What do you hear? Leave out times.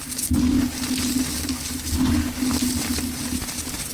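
Hands squeezing and crumbling soft pink powder and chunks of powder block in a plastic tub: soft crunches and the patter of powder sifting through the fingers.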